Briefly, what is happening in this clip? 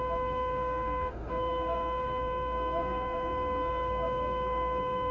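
Vehicle horn sounded to get attention: a brief toot.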